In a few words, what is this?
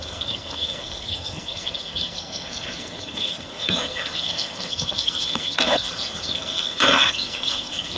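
cow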